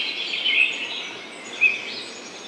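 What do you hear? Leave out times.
Songbirds singing and chirping over a soft, steady outdoor hiss.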